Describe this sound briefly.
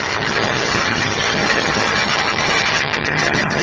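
Hornby OO gauge GWR Dean Single model locomotive with its coaches running on the layout's track: the steady whirr of the small electric motor and the running of the wheels over the rails.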